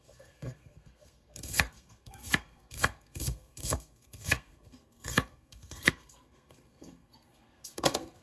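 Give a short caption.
Kitchen knife slicing red onion and eggplant on a wooden cutting board.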